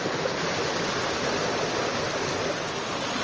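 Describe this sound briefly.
Small mountain stream rushing steadily over rocks and a little cascade, a continuous even wash of water.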